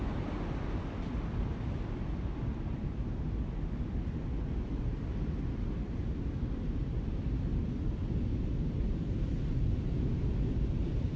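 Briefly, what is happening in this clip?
Heavy ocean surf and wind: a steady rushing noise with no breaks or distinct strikes.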